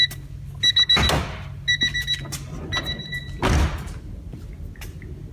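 Honda Civic's warning chime beeping about once a second, four times, with an open door; a sharp clunk about a second in, typical of the hood release being pulled, and a heavy thud near four seconds, the car door shutting, after which the chime stops.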